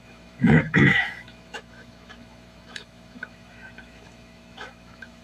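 A man eating rice and beans: two short throat noises about a second in, then quiet chewing with a few faint clicks of a metal spoon against a ceramic plate.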